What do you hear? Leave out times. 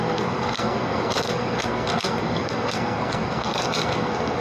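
Xin Lexin stickerless 3x3 speed cube being turned fast during a timed solve: rapid plastic clicks of the layers in irregular bursts with short pauses between.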